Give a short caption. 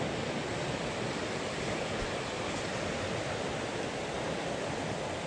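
Shallow rocky creek rushing steadily over stones and through a riffle.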